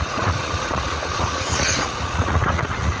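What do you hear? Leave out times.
Riding on a motorcycle: its engine running steadily under road and wind noise on the microphone.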